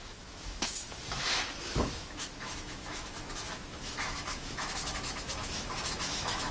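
Paper being handled with a few sharp clicks in the first two seconds, then a pen scratching on paper in many short strokes.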